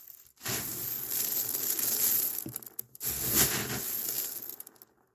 Sound effects > Objects / House appliances
FOODIngr-Samsung Galaxy Smartphone, CU Rice, Scoop, Dig Nicholas Judy TDC
Rice scooping and pouring.
foley, Phone-recording, pour, rice, scoop